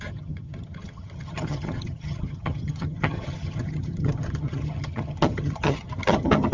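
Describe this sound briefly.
Steady low rumble of wind and water around a small wooden outrigger boat at sea, with scattered knocks and clicks as a fishing handline is hauled in by hand and handled on a spool.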